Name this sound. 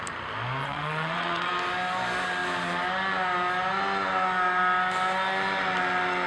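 chainsaw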